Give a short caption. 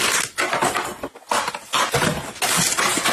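Close-up clatter of stocking plastic storage: pots set into plastic divider racks and cardboard milk cartons packed into a plastic bin, a dense run of clicks, knocks and rustles broken by a few short gaps.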